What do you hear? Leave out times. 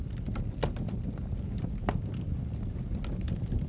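Wood logs burning in a fireplace grate.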